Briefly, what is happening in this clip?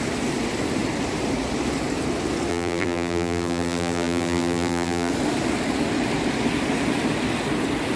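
Fast-flowing mountain stream rushing steadily, a dense, even wash of water noise.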